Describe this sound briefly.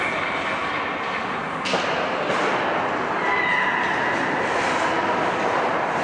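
Ice hockey game sounds in a rink: a steady wash of skates scraping and carving the ice, broken by a few sharp clacks of sticks and puck on the ice and boards.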